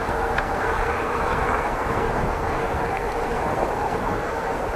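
Bicycle riding at speed: steady wind rush over a chest-mounted action camera's microphone together with tyre rolling noise, with a faint steady whine and a few light ticks.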